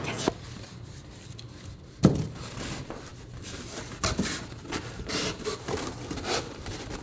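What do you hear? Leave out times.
Hand-work sounds in a small room.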